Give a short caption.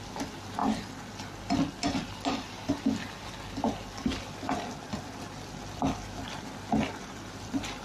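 Pancit noodles and vegetables being stirred and tossed in a frying pan with a utensil.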